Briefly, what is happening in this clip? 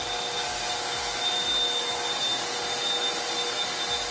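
Handheld hair dryer running steadily, a rush of blown air with a constant high motor whine.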